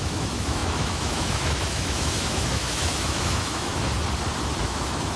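Blizzard wind blowing steadily across open snow, a broad even hiss over a low rumble on the microphone.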